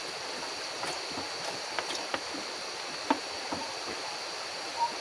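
A short cluster of sharp knocks near the end, like someone striking asbestos roof sheeting behind the shelter. Under it, small crackles from the wood cooking fire and a steady hiss of the river.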